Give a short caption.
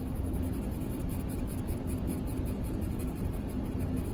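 A 2B graphite pencil shading on paper: faint scratching in quick, repeated back-and-forth strokes as a square of a value scale is darkened.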